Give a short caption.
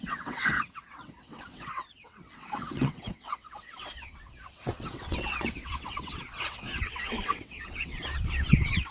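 A flock of chickens in a chicken tractor calling with many short, scattered clucks. A low rumble and a few knocks come from the pen being shifted across the grass.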